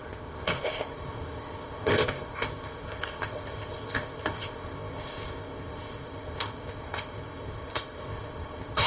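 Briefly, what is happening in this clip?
Plastic clicks and knocks as the parts of an electric citrus juicer are handled.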